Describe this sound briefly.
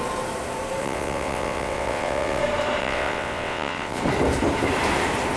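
Seibu 6000 series commuter train running past on the adjacent track, wheels clacking over the rail joints, heard from inside a train standing alongside.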